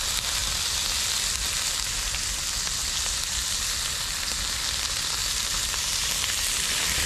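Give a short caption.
Marinated horumon (offal) and vegetables hitting a hot pan over a campfire grill and frying.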